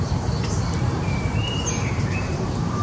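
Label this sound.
bird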